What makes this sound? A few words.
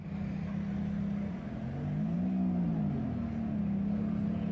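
sports car engine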